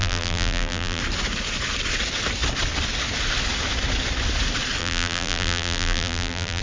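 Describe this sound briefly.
Mountain bike rolling along a trail covered in dry fallen leaves: continuous crunching and crackling of leaves under the tyres, with many small rattling clicks from the bike and low wind rumble on a helmet-camera microphone.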